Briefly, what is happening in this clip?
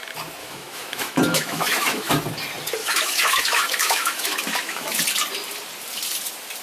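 Peas being sorted on a metal tray, with scattered light clicks and rattles.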